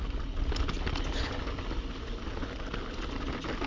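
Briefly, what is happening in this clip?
Mountain bike descending a rough dirt singletrack at speed: a steady rush of wind buffeting the bike-mounted camera's microphone, under the tyres rolling over dirt and stones, with frequent sharp clicks and knocks as the bike rattles over bumps.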